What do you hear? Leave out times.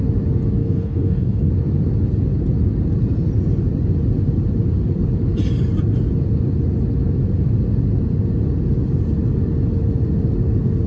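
Airbus A320 cabin noise from a window seat over the wing during the descent.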